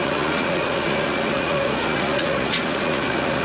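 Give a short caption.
Compact tractor's engine running steadily while it drives over a rough dirt trail.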